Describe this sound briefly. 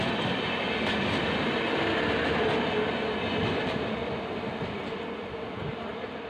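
Express passenger train of LHB coaches passing at speed: a steady rush of wheels on rail.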